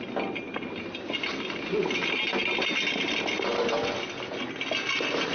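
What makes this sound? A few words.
Torah scroll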